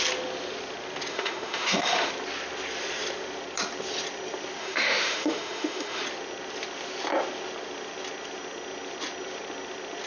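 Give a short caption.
Stainless steel mixing bowl clanking and knocking as it is lifted off a stand mixer and handled with a spatula.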